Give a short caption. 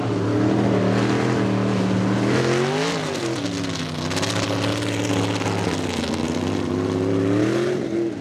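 Mega mud truck's engine revving hard, its pitch climbing and dropping several times as the throttle is worked over the humps of a hill-and-hole course.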